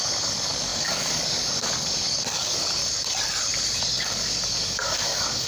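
Liver curry bubbling and sizzling in a wok-style pan, a steady hiss, with a few sharp clicks as a metal ladle stirs and knocks against the pan.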